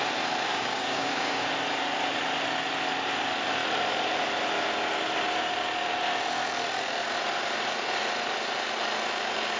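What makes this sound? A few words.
rock drill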